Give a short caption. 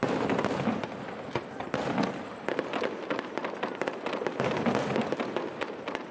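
Aerial fireworks going off.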